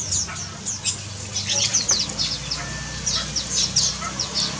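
Several small birds chirping: many short, high, falling chirps overlap at an irregular pace throughout, over a steady low hum.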